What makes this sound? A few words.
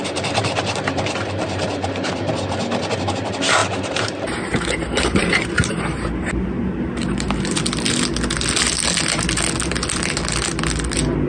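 plastic packaging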